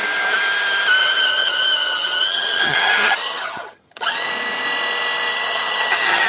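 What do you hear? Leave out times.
Makita cordless portable bandsaw with an 8–10 teeth-per-inch blade running and cutting through square metal tube: a steady high whine that sags a little in pitch each time the blade takes the load.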